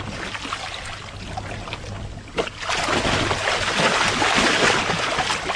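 Water splashing and churning as a large Mekong giant catfish is let go by a wading angler and thrashes its tail at the surface; the splashing starts about halfway through and grows louder toward the end.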